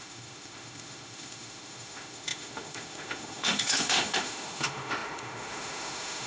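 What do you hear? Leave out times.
Batter sizzling steadily in hot fish-shaped bungeoppang molds.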